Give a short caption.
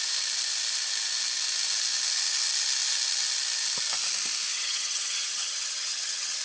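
Picooz micro helicopter motor driving a small plastic gear train on a scale-model coach chassis, running with a high, steady mechanical buzz.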